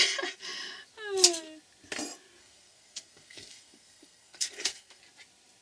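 Metal pliers and eyelet-setting tools clinking and clacking against each other and the table as they are handled and put down, in a few separate knocks and rattles.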